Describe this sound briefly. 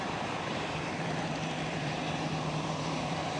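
Airbus A321 jet engines running steadily at low thrust while the airliner taxis, a loud rumble with a faint high whine.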